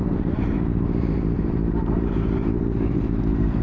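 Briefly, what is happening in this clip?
Motorcycle engine idling steadily close by.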